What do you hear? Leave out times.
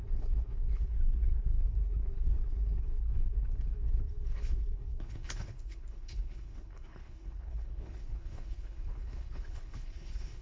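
Jeep Wrangler 4xe driving on electric power over a gravel dirt road, heard from inside the cabin.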